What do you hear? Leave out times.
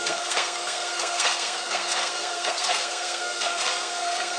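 Hydraulic forging press running, its pump giving a steady pitched whine that shifts as the press works a forge-welded steel billet. Irregular sharp clicks and crackles are heard throughout.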